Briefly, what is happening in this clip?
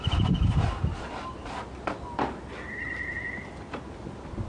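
Gloved hand brushing and rubbing sawdust off freshly milled blackwood slabs: a run of quick scrapes.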